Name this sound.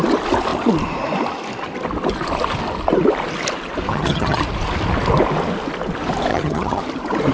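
water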